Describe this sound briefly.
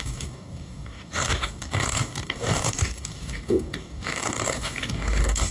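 A blade cutting through dry bars of soap: crisp crunching and scraping strokes as the hard soap cracks and crumbles, coming in irregular clusters with short pauses between them.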